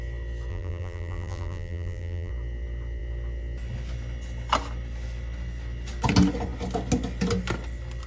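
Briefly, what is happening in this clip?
Steady low hum with faint scratching and rubbing of espresso preparation.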